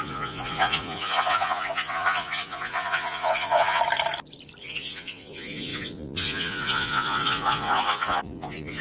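Brewed coffee poured in a thin stream into a plastic measuring cup, trickling and splashing steadily, with a few brief breaks in the flow.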